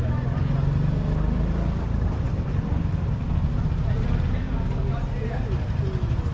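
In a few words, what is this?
tuk tuk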